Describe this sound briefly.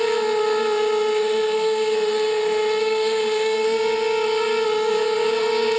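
A ZMR250 FPV miniquad's four brushless motors and propellers whining steadily in flight.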